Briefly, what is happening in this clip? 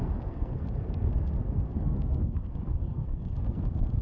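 Wind buffeting the microphone of a GoPro camera riding a high-altitude balloon payload in flight.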